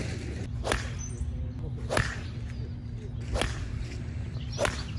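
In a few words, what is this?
golf club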